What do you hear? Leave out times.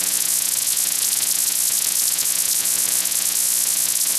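A steady electrical buzzing hum with a loud hiss on top, unchanging throughout.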